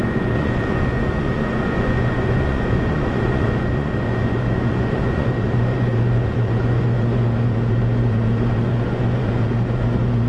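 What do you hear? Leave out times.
Robin DR400 light aircraft's piston engine and propeller running at full takeoff power, heard inside the cockpit as a loud, steady drone with a thin high tone on top.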